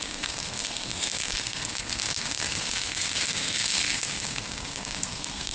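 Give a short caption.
Small wood fire crackling, with irregular sharp pops and snaps, while hot dogs roast over the flames.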